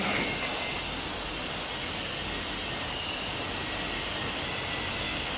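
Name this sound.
machinery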